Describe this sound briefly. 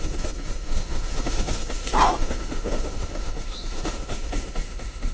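Gulls at close range over food scraps.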